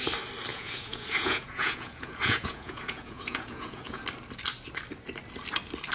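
A person biting into and chewing a jerk chicken drumstick close to the microphone, giving many irregular short clicks of mouth and teeth.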